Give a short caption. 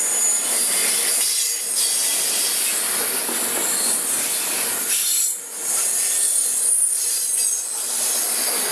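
Steel wheels of a double-stack intermodal container train's well cars running past on the rails right alongside.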